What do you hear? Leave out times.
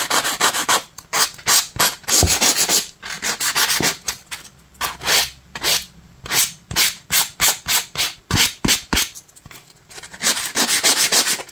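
Hand sanding of a small PVC piece.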